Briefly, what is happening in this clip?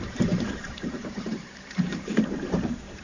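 Sea water slapping and lapping irregularly against the hull of a small fibreglass boat.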